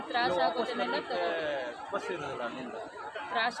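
Speech only: a woman talking with other voices overlapping, chatter of several people.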